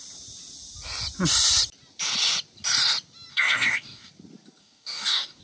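Juvenile Asian koel giving short, harsh, hissing begging calls, four rasps in the second half. A hand rustles through the plants about a second in, the loudest sound.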